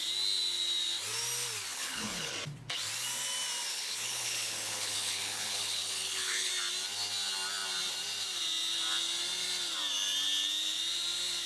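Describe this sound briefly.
Angle grinder with a polishing disc running against the steel face of an axe head, its whine wavering in pitch.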